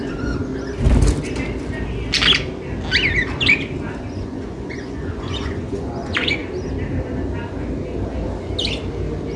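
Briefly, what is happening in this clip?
Budgerigars chirping: short, sharp chirps scattered through.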